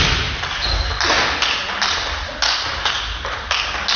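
Table tennis rally: a quick series of sharp clicks, about two a second, from the celluloid-type ball striking the rubber-faced paddles and bouncing on the table. Low thuds sound underneath, heaviest in the first second and a half.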